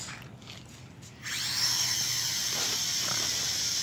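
Small toy quadcopter drone's motors spin up about one and a half seconds in, then run on with a steady high-pitched whine as it flies.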